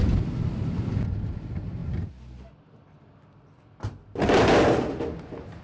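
Pulque gushing and splashing onto the ground, fading out over about two and a half seconds. After a short lull and a click, a second loud rush of noise comes about four and a half seconds in and fades.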